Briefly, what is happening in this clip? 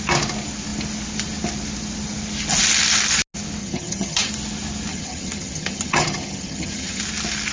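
Butter, garlic, ginger and onions sizzling in a frying pan, with a wooden spatula knocking against the pan as it stirs.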